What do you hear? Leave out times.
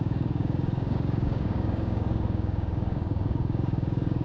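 Motorcycle engine running while riding, its pitch dipping and climbing again several times.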